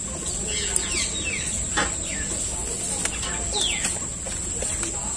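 Birds giving short, downward-sliding chirps, with hens clucking, and a couple of light clicks about a half and one and a half seconds in.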